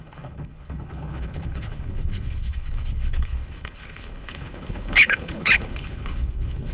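A low, steady rumble, with two short, high squeaks about half a second apart a little past the middle.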